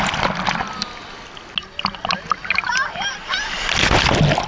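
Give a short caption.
Small surf waves breaking over swimmers and a camera at water level.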